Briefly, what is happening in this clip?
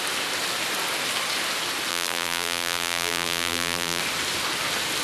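Steady heavy rain falling, an even dense hiss of drops on the ground, leaves and paving.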